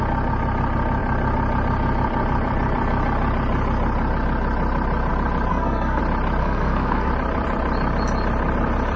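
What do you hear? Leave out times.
A van's engine idling steadily, an even hum with no change in pitch.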